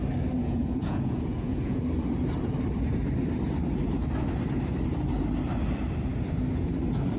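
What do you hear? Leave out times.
Freight train cars rolling past at close range: a steady rumble of steel wheels on rail, with scattered clanks as the wheels pass.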